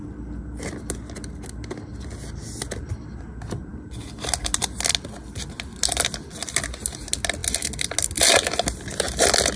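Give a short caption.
A trading-card pack wrapper being torn open and crinkled.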